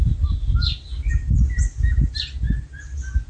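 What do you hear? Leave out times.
Several birds chirping and calling, with a run of short repeated notes, over gusts of wind rumbling on the microphone.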